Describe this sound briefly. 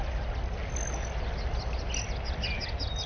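Outdoor nature ambience: several songbirds chirping and trilling, some calls falling in pitch, over a steady low rumble.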